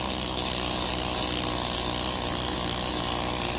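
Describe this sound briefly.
Pneumatic needle scaler hammering its steel needles against the rusty cast-iron housing of a GM 14-bolt differential, a continuous loud rattling buzz as it knocks loose rust scale off.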